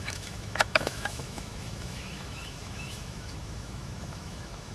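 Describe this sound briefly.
Amazonian pygmy-owl (Glaucidium hardyi) singing.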